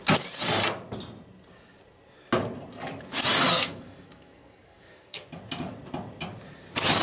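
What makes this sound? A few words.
cordless drill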